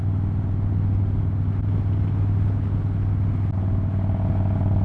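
Harley-Davidson Dyna Low Rider S air-cooled V-twin engine running steadily at freeway cruising speed, heard from the rider's seat. Its low, even note holds without revving up or down.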